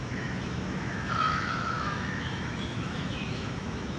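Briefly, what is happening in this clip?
Outdoor ambience: a steady low background noise with scattered short bird calls, some coming in quick runs of several calls.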